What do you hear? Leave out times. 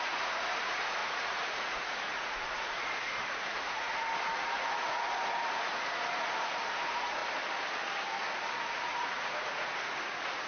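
Audience applauding steadily in a large concert hall.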